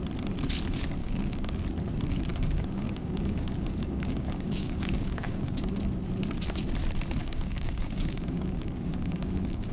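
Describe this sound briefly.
Mountain bike riding over a rough dirt-and-gravel trail: a loud, steady low rumble of tyres and the shaking camera mount, with many small clicks and rattles from the bike and loose stones.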